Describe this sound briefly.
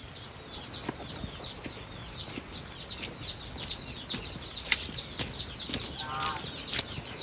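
Farm poultry calling.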